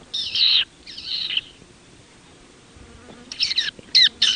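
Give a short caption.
Hand-blown fox whistle (Down Under predator call) squealing in short pulses that imitate a distressed rabbit, a lure to draw a fox in.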